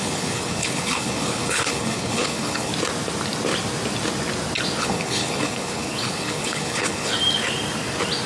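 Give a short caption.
Close-up chewing and biting of food, with irregular crisp crunches and wet clicks from the mouth.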